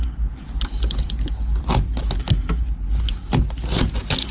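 Hands working at the metal base of a VW T4's handbrake lever, giving scattered light clicks and rattles with a few sharper knocks, over a steady low hum.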